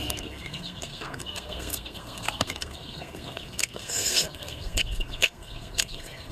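Crisp fried puri crackling and tearing as it is crushed and broken by hand, with scattered sharp crackles and a short rustling burst about three and a half seconds in. A brief falling vocal sound comes at the very start.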